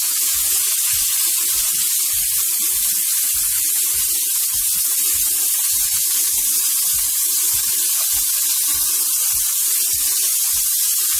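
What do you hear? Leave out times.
Beef steak slices frying in their sauce in a pan: a steady sizzle.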